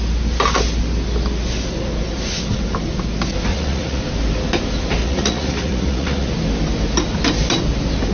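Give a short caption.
Scattered sharp metal clicks and clinks of a bicycle saddle clamp and seat post being handled and worked with hand tools.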